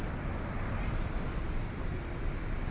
台北市中山區松江里 - In the Street
Environmental sounds, Walking In the Street, Motorcycle sound, Traffic Sound, Binaural recordings, Zoom H4n+ Soundman OKM II
Taipei City, Taiwan